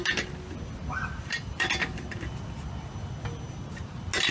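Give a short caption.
Socket wrench clinking against steel wheel lug nuts while the nuts are loosened.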